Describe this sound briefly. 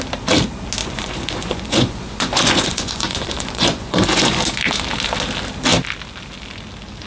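Clear-based sugar scrub slime being squeezed and folded by hand, crackling and crunching as the sugar granules and trapped air pockets are pressed.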